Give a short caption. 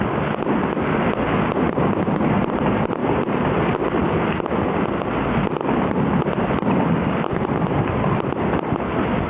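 Fireworks finale: a dense, continuous barrage of aerial shell bursts and crackling, with booms and pops following one another without a break.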